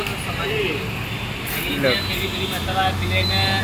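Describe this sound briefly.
Roadside traffic noise.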